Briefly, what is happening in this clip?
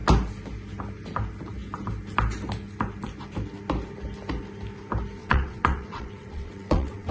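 Fingertips pressing and dimpling oily pizza dough in a metal pan.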